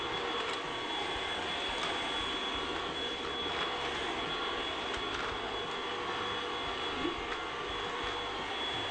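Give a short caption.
Cordless stick vacuum cleaner running steadily as it is pushed over a tile floor: a steady rush of air with a thin high motor whine.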